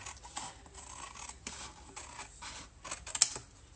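Metal scissors snipping through cardstock in a series of short cuts, trimming small pieces off the box flaps, with one sharper click a little past three seconds in.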